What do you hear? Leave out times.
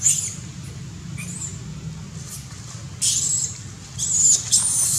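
Infant long-tailed macaque crying.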